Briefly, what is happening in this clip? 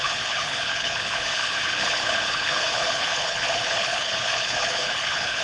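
Quad bike (ATV) engine running at steady riding speed, heard from a camera mounted on the quad itself, with a mechanical whine.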